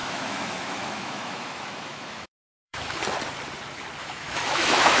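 Ocean waves washing in as a steady rush, broken by a half-second gap about halfway through, then swelling louder near the end.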